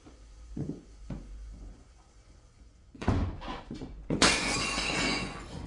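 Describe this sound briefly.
A few soft knocks and thuds.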